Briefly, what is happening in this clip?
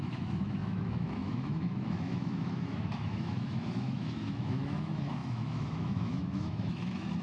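Several banger-racing cars' engines revving up and down together as the cars push and ram each other, with scattered knocks of bodywork colliding.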